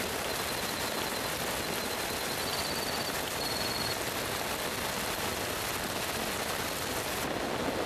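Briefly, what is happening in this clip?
Steady heavy rain falling, an even hiss.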